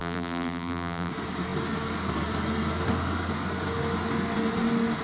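Cat hydraulic excavator's diesel engine running steadily under load as the boom lifts a full bucket of soil, a constant low drone with a higher tone that comes and goes.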